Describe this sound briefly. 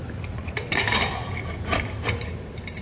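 Metal spoon stirring and scraping curry in an aluminium pressure cooker, with a few clinks of metal on metal.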